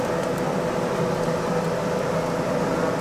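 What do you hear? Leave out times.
Steady mechanical hum with a constant mid-pitched tone.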